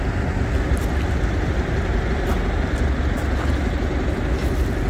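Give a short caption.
Steady, fluctuating low rumble of wind buffeting a phone microphone outdoors, with a few faint ticks.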